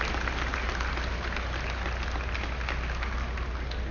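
Crowd applauding, the clapping thinning out toward the end, over a steady low hum.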